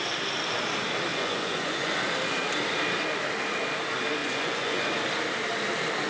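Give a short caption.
Steady mixed noise of radio-controlled model construction machines working in a busy exhibition hall, with background chatter.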